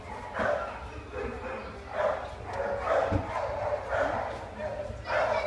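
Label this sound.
dog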